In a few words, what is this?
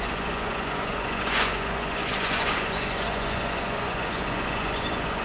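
outdoor ambience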